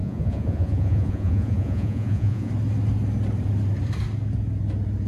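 A vehicle engine running steadily with a loud, low hum.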